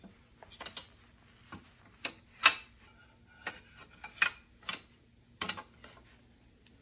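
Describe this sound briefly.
Small metal clicks and clinks from a black metal table frame being assembled by hand as the side bars and their hardware are fitted. The clicks are irregular.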